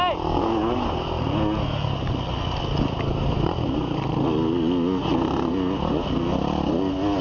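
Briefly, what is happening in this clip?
Enduro dirt bike engine running loud under hard riding, its pitch rising and falling again and again as the throttle is opened and closed over rough trail.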